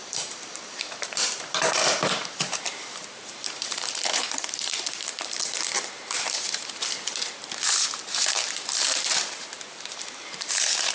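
Cellophane wrapping being peeled off a boxed phone and crumpled by hand: irregular crinkling and crackling in uneven bursts, with a few louder rustles.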